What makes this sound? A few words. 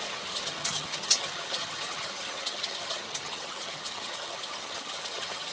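rain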